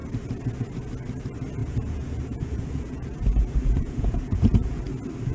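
Low rumble of a model train rolling along its track, picked up by a camera riding on the train, with a few heavier low bumps about three to four and a half seconds in.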